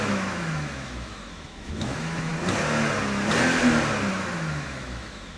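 BMW M54B30 3.0-litre straight-six, warmed up and in Park with its stock air box, revved in neutral: it falls back from a rev at the start, then climbs again about one and a half seconds in to around 4,500 rpm and drops back. Heard from inside the cabin.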